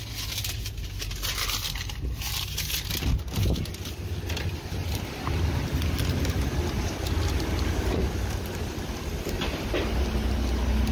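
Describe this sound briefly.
Pickup truck running and moving slowly.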